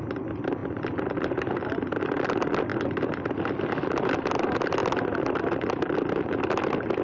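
Bicycle riding over a rough, unpaved lane: a steady rumbling noise with many small rattles and clicks from the bike, getting a little louder about two and a half seconds in.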